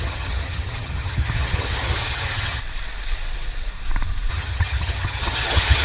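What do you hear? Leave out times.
Seawater washing and gurgling over a rocky reef platform.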